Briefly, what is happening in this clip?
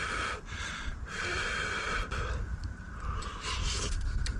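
A man breathing audibly through the nose as he eats.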